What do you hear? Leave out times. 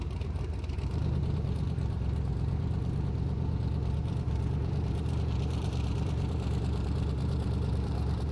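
Drag racing engine at full throttle.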